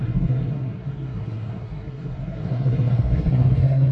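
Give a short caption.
Chevrolet Silverado pickup's engine running.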